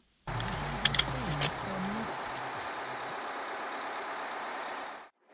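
A motor vehicle driving: steady engine and road noise that starts abruptly about half a second in, with a few sharp clicks soon after, and cuts off suddenly near the end.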